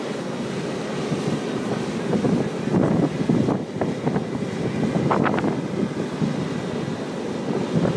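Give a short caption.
Wind buffeting the microphone in gusts, over the steady running of a fire engine pumping water up its aerial ladder.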